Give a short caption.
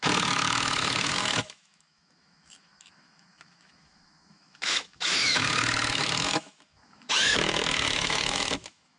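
DeWalt cordless drill driving long screws into the timber pieces of the angle braces.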